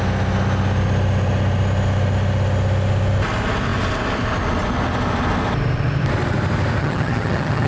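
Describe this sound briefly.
A truck's engine running steadily, heard from inside the cab.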